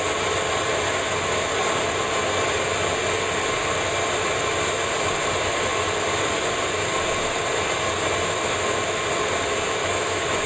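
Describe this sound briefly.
Ridgid shop vac motor running steadily at full power, a loud even rush with a steady whine, its hose vacuuming lint and dust out of an electric clothes dryer.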